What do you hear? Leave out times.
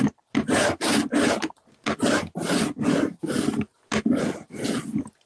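Rubber roller rolling back and forth over block printing ink on an acrylic plate, thinning the ink to a thin, even layer.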